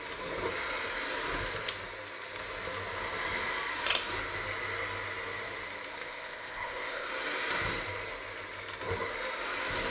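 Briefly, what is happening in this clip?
Electric hand mixer running steadily, its beaters churning a thick mixture in a stainless steel bowl. The sound swells and eases as the beaters move through the mixture, with a few sharp clicks of the beaters striking the steel bowl.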